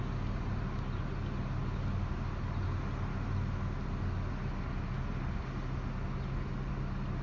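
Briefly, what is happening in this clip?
Steady low hum of an idling car engine, even and unchanging throughout.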